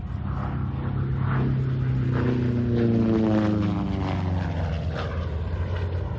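Republic P-47 Thunderbolt's Pratt & Whitney R-2800 radial engine and propeller making a pass overhead. The sound grows to a peak about three seconds in, then the pitch falls as the fighter goes by and moves away.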